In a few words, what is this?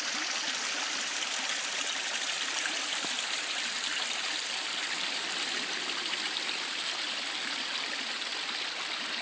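stream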